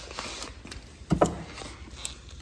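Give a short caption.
Light clicks and knocks of hands handling a carbon-fibre front grille against a car's front end.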